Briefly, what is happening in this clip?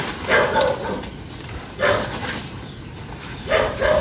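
Nylon tent canopy fabric rustling and flapping as it is pulled over a folding tent frame by hand, with a dog barking several times.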